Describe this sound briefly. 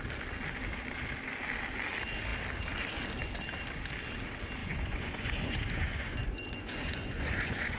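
Trek Fuel EX 7 mountain bike riding down dirt singletrack: a steady rush of wind and tyre noise with rumbling over the rough ground, and a high metallic jingling that comes and goes throughout.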